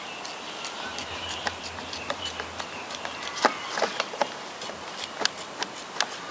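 Snips cutting along the edge of a black polymer horse-fence rail: a run of irregular, quiet clicks as the blades close again and again through the plastic.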